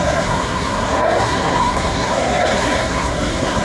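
A vehicle siren holding one long, slowly rising tone over the chatter of a roadside crowd and the low running of vehicles.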